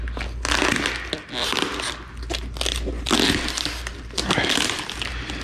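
Clear plastic wrapping crinkling and tearing as it is pulled and peeled off a cardboard box by hand, in several uneven bursts with the loudest around the middle and near the end.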